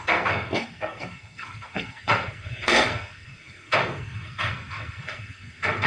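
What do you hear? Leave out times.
Metal spoon stirring roasted grated coconut around a frying pan, scraping the pan in short irregular strokes.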